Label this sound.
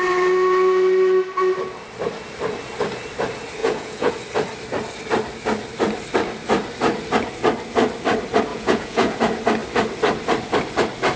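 steam locomotive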